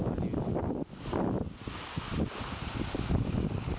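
Wind buffeting a handheld camera's microphone, a loud, uneven rumble that comes and goes in gusts.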